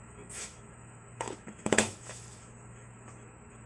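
Seasoning container tapped and shaken as chicken powder is sprinkled into a wok: a few short clicks and rattles bunched about halfway through, the loudest near the middle, over a steady low hum.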